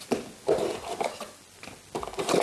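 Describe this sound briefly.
Cardboard box packaging being handled: an insert lifted and shifted inside a cardboard box, giving scattered rustles, scrapes and light knocks.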